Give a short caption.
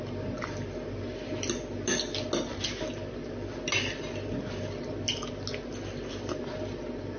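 Metal knife and fork clinking and scraping against a glass dinner plate while food is cut, a few scattered sharp clinks.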